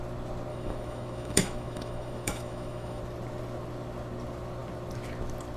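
A fork clicks against a plate twice, a little under a second apart, over a steady low hum.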